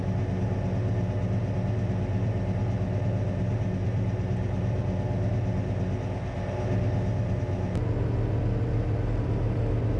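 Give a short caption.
Engine of a knuckleboom crane truck running steadily, powering the crane's hydraulics during a lift.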